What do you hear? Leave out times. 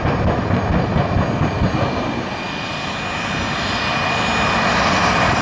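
Two jet dragsters' jet engines running at the starting line.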